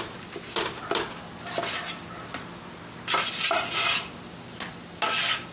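A spoon scraping and knocking against the inside of a cooking pot as sticky peanut brittle is scooped out. Irregular scrapes and clunks come about two a second, with a few longer scrapes around the middle and near the end.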